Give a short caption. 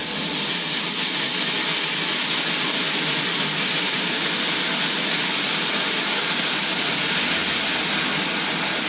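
Water hitting a very hot, dry steel pan on an electric hob.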